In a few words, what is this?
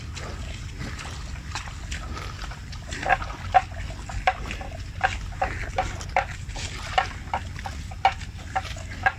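water buffalo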